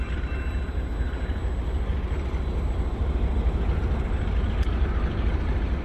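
GE B23-7 diesel locomotive and a single covered hopper car rolling by and away: a steady rumble of engine and wheels on rail, heaviest in the low end.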